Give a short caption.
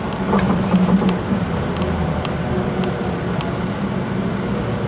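Interior sound of an Isuzu Erga city bus on the move: the 4HK1 four-cylinder diesel drones steadily through the torque-converter automatic, with small clicks and rattles from the cabin.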